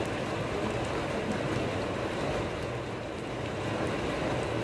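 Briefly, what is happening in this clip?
Steady rain falling on muddy ground and into a shallow puddle, with single drops splashing now and then above the even patter.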